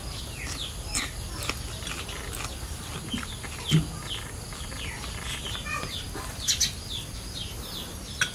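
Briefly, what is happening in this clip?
Small birds chirping in the background.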